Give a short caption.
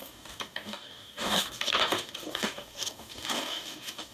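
Paper rustling and crinkling as a hardcover book's dust jacket is handled and its pages turned, in short irregular rustles.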